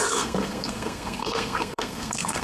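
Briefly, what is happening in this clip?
Close-miked chewing of bakso with tetelan (beef trimmings and fat): wet mouth sounds and frequent short smacks and crackles.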